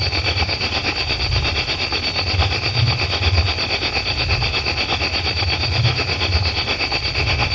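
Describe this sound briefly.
A dense chorus of crickets chirping continuously, a fast steady trilling. A low, uneven rumble runs underneath.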